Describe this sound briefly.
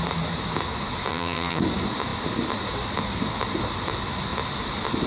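P-SB7 Spirit Box sweeping the AM radio band.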